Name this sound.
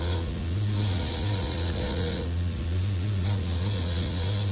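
bench grinder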